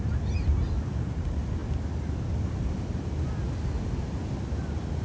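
Surf washing onto a sandy beach, a steady hiss of breaking waves, with wind rumbling on the microphone.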